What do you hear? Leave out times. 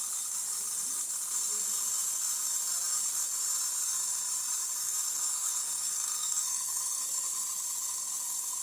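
Steady hiss, with the mechanical running of an opened, fully wound mechanical alarm clock movement as its wheel train turns.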